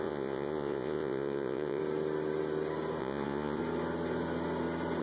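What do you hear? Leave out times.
Polaris RZR side-by-side's engine running at a steady cruising speed while driving, the tone holding an even pitch.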